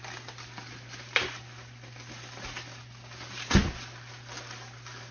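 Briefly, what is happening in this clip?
Bubble wrap and plastic packaging crinkling as a wrapped tool is handled in a cardboard box.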